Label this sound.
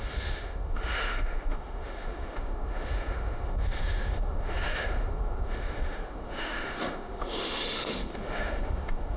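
breathing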